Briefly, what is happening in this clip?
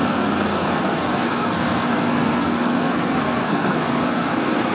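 Forced-draught burner on a fire-tube steam boiler firing, its fan and flame making a loud, steady rushing noise with a faint high whine and a low hum underneath.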